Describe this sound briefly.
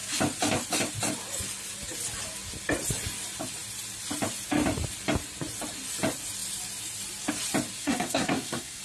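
A wooden spatula stirs grated sweet potato and sugar in a nonstick kadhai, making a run of uneven scraping, knocking strokes against the pan. Under the strokes is a steady sizzle of the sweet potato frying in ghee.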